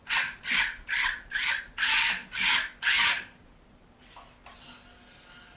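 A construction-kit robot crane's gear motor driven in seven short bursts from its wired remote, a grinding rasp from the gear train on each burst, about two a second. A faint steady whir follows near the end.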